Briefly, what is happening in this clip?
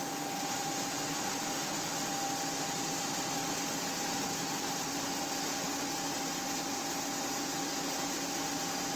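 Large vertical turret lathe running, its table turning a heavy steel workpiece as the tool cuts. The sound is a steady, loud machine drone with a steady whine over it.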